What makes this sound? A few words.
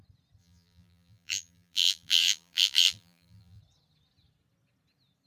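francolin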